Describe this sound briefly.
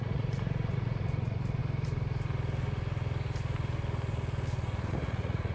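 Motorcycle engine running steadily while riding.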